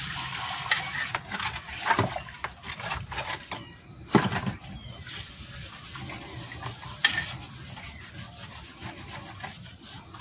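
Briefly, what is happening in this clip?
A plastic toothbrush scrubbing a turtle's shell in a shallow basin of water, with rapid scratchy strokes, small splashes and knocks against the basin, over the hiss of running water.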